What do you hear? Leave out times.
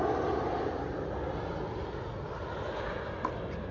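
An airplane passes overhead.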